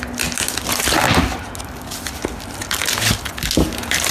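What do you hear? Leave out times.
Vinyl LP records, some in plastic outer sleeves, being flipped through by hand in a plastic tub: irregular rustling and crinkling of card and plastic sleeves, with soft knocks as the records fall against each other.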